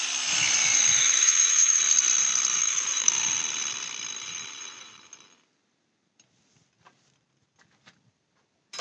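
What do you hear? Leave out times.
Angle grinder with a carbide sanding disc winding down after it is switched off.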